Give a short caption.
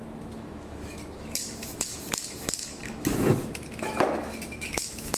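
Aerosol spray paint cans being shaken, the mixing ball inside rattling in quick clicks, with short hisses of spray.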